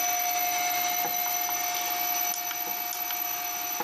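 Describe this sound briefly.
Washing machine motor driven by a variable frequency drive at a few hertz, running with a steady high-pitched electrical whine over a faint noisy hum, and a few faint clicks.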